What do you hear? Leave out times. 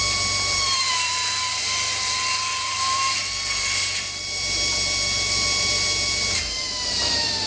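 Table saw starting up with a rising whine and settling to a steady running pitch.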